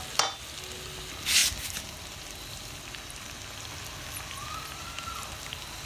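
Pork curry sizzling steadily as it fries in its sauce in a metal pot, with a wooden spoon stirring and scraping through it; the loudest scrape comes about one and a half seconds in.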